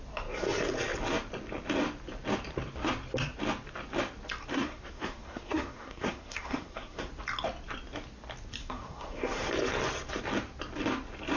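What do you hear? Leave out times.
Chewing and crunching of Oreo O's chocolate cereal rings in milk, eaten by the spoonful.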